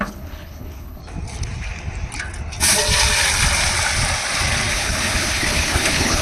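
Water poured from a steel vessel into a large metal cooking pot already holding some water, starting suddenly about two and a half seconds in and splashing steadily into the pot.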